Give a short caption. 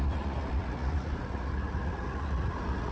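Steady city street traffic noise from a busy multi-lane road.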